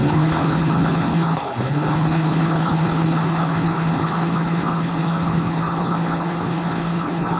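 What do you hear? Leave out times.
Echo CS400 two-stroke chainsaw engine idling with a regular pulse.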